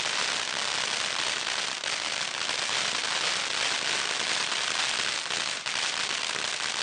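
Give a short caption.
Dominator Helix spinning fountain firework spraying with a dense, steady crackle.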